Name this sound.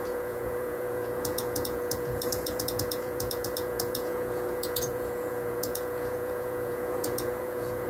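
computer keyboard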